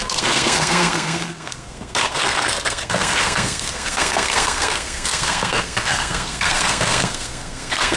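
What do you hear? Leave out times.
Crisp fried snacks (twigim) being handled in a snack-shop kitchen, crunching and crackling in irregular sharp strokes.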